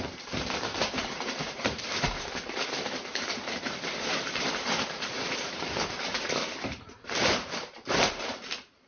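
Packing material rustling and crinkling as a hand digs into a beer parcel for the next bottle, a dense crackle that ends with two louder short rustles and then stops.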